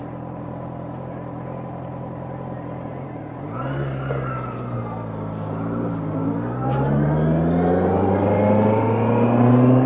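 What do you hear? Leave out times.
Honda CBR650R inline-four motorcycle engine.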